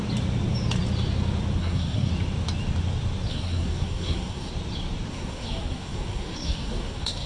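Wheelchair chest-strap buckle being fastened: small clicks of strap and buckle handling, then one sharp click a little past six and a half seconds in as the buckle latches. A steady low hum runs underneath.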